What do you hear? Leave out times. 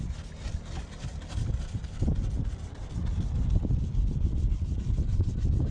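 Hand scrubbing of a fibreglass sailboat's dirty topsides with brushes and scourers: repeated scratchy rubbing strokes.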